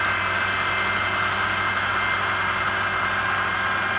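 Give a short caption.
Vintage farm tractor engine running steadily at road speed.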